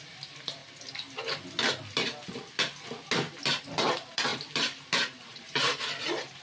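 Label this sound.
stir-frying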